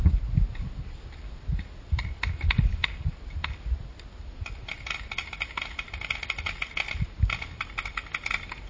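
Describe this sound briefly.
Wind buffeting a body-worn action camera's microphone in uneven gusts, with scattered clicks and knocks from the wearer moving about.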